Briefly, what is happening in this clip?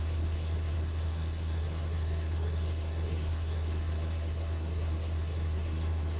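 Floatplane's piston engine and propeller running steadily in flight, heard from inside the cockpit: a deep, even hum that holds the same pitch and level throughout.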